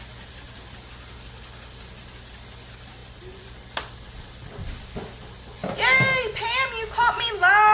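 Cauliflower rice frying in a skillet, a steady low sizzle, with a single sharp click about halfway through. A woman's voice comes in near the end.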